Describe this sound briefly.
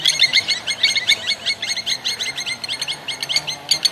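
Kiewiets (lapwings) making a racket of alarm calls at an intruder close to their nest and chick.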